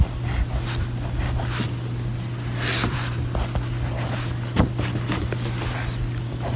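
Pen scratching on paper as someone writes and draws, in faint short strokes, with a few louder scratches about two and a half seconds in and near the end. A steady low hum runs underneath.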